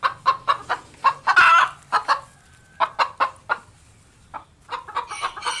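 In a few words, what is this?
chicken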